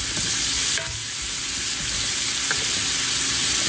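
Diced potatoes and melting butter sizzling steadily in a cast-iron skillet, with a few light scrapes and taps of a wooden spatula stirring them.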